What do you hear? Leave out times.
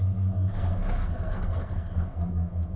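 Gondola cable car cabin riding along the line: a steady low hum that pulses in loudness.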